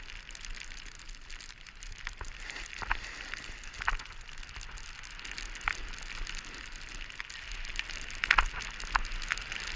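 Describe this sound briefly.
Snowboard sliding and carving over packed snow: a steady scraping hiss with scattered sharp clicks and knocks.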